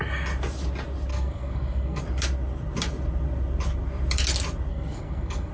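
Small plastic model-kit parts and hobby tools handled on a cutting mat: scattered light clicks and taps, with a brief scrape near the start and a cluster of louder clicks about four seconds in, over a low steady hum.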